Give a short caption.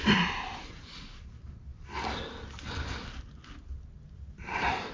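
Several breathy puffs of air close to the microphone: a person blowing on newly lit kindling in a wood stove's firebox.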